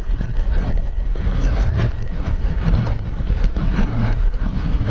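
Steady low rumble of tyre and wind noise inside a moving car's cabin.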